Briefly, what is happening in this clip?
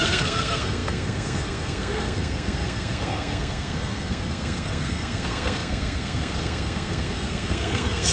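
Electric motor and gears of a Redcat Gen7 RC rock crawler whining.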